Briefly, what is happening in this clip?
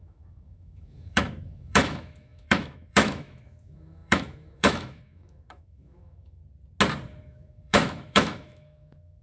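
Hammer blows, about fifteen sharp knocks coming in clusters of two or three with short pauses between, knocking down the stop on a sunroof slide track with a flat tool so the slide can come out.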